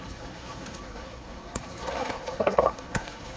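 Pot of cook-up rice simmering softly, with a short bout of rustling and a few light knocks from about one and a half seconds in as handfuls of fresh callaloo leaves are pushed into the pot.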